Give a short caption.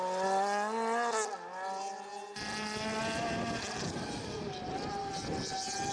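Rally car engines revving hard through a tight turn, the pitch climbing and dropping over and over with throttle and gear changes.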